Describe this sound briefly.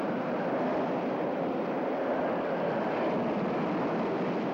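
Hurricane-force wind roaring: a loud, steady rushing noise that swells slightly now and then.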